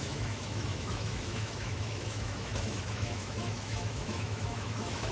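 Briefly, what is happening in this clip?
Water running steadily, as from a tap, over a steady low hum.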